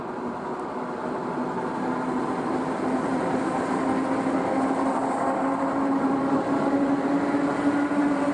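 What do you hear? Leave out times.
ER2R electric multiple unit approaching and running past.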